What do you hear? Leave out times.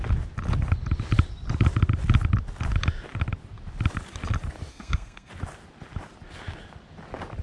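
Footsteps of a person walking across grass and dirt: a steady run of footfalls over a fluctuating low rumble.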